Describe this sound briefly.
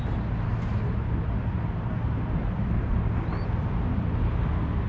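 Steady low outdoor rumble.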